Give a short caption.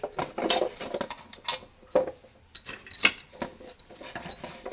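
Diced chayote being added to an aluminium pressure cooker: irregular metallic clinks and clatters against the pot, some with a short high ring.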